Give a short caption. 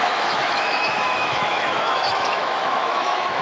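Crowd noise filling a basketball arena, with a basketball dribbling on the hardwood court.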